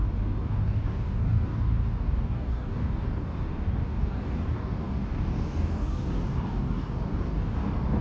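City street traffic: cars running past in a steady rumble, with a passing vehicle rising in pitch about halfway through.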